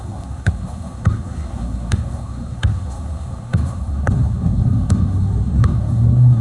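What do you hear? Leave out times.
Soccer ball being juggled.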